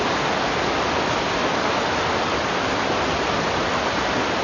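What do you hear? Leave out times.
Fast river water rushing steadily over rocks in shallow riffles: an even, unbroken rush.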